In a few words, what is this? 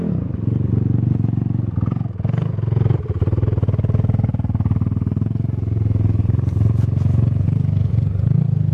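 ATV engine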